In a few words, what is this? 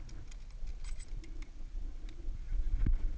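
shotgun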